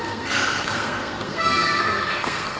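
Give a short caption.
Badminton rackets striking a shuttlecock during a rally: a few sharp, separate hits, among the voices of players and onlookers calling out.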